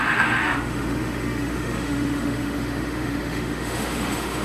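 Walter Helitronic Mini Power CNC tool and cutter grinder jogging its C axis, the swivelling workhead turning under servo drive with a steady machine hum. A hiss stops about a second in, and a faint steady whine sounds in the middle.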